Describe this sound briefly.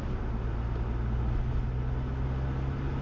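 Motor vehicles in slow road traffic.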